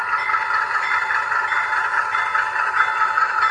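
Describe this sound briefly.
HO scale model freight train running on the layout track: the diesel model locomotive and its covered hoppers rolling along with a steady mechanical running sound that grows louder as the train comes closer.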